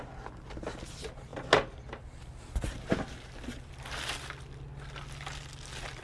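Rummaging in a cardboard box and crinkling a plastic wrapper as a grill scraper is pulled out and unwrapped, with a few scattered knocks and bumps from the handling.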